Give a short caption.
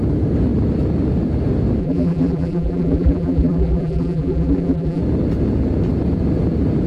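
Steady low rumble of jet engines and rushing air inside the cabin of an Airbus A319 climbing after takeoff.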